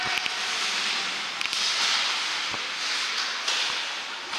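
Ice hockey play: skates scraping and hissing on the ice, with a handful of sharp clacks of sticks hitting the puck and ice.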